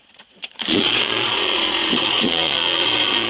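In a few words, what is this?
dirt bike engine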